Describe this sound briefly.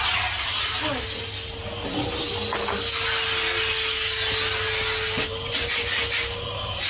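Numatic Henry HVR200 620 W cylinder vacuum cleaner running, its motor a steady whine, while the hose and floor tool rub and knock against the floor and furniture.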